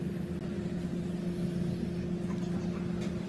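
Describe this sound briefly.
A steady low machine hum from bench equipment.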